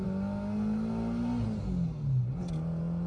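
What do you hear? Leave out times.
Honda Integra DC2's four-cylinder engine heard from inside the cabin, pulling up through the revs.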